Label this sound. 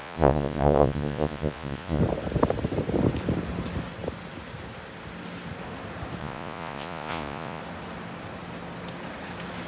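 wind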